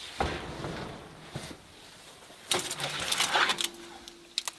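An oven door is pulled open with a knock, then a foil-lined baking tray is slid out over the oven's wire rack, with metallic scraping and clattering.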